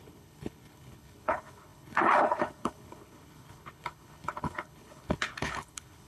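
Clicks and brief scrapes of a small glass ink sample vial being handled, set into a holder, and its screw cap taken off and put down on the table. The loudest is a short scraping rustle about two seconds in, with scattered light clicks after it.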